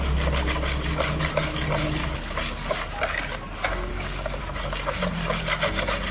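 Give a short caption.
Steel wire whisk beating thin caramel cake batter in a plastic bowl: a quick, rhythmic wet scraping of the wires against the bowl.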